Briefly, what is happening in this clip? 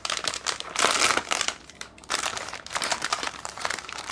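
Plastic snack wrapper crinkling as it is opened and the tart is pulled out. The crinkling is dense.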